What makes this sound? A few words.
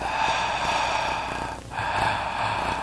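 breathing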